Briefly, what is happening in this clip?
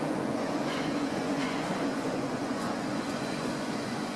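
Munich U-Bahn A-type train pulling out of an underground station, its traction motors whining up in pitch as it gathers speed over a steady rumble of wheels on rail, with some wheel squeal, echoing in the tiled station.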